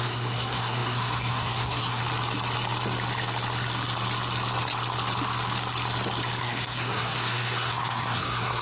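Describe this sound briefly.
Chicken pieces deep-frying in a pot of hot oil: a steady sizzle flecked with many small pops and crackles, over a steady low hum.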